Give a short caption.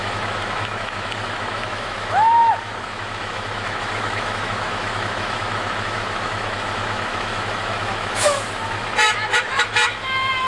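Steady hum of a dump truck's diesel engine idling, with cars passing.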